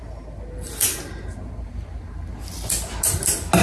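Scissors cutting moleskin: one sharp snip about a second in, then a quick run of snips and clicks near the end, the loudest just before it closes.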